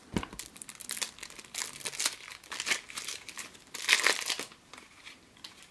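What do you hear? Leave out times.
Plastic shrink wrap crinkling and tearing in irregular bursts as it is pulled off a deck of game cards.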